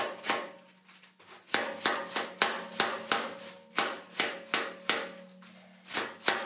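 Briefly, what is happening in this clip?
Kitchen knife shredding a head of white cabbage on a plastic cutting board.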